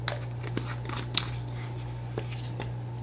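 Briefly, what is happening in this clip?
A steady low hum.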